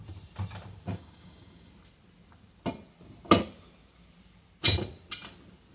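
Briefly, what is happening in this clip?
Kawasaki KZ650 carburetors and their metal parts clicking and knocking as they are handled and set down on a workbench while being separated from the mounting plate. There are scattered light clicks.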